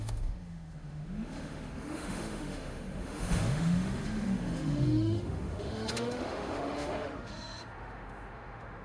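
Several cars driving past at speed, their engine notes rising and falling as they approach and pass. The loudest pass comes about three and a half seconds in, and the sound fades away toward the end.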